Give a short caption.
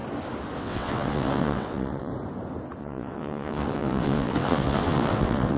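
Ocean surf: waves breaking and washing in.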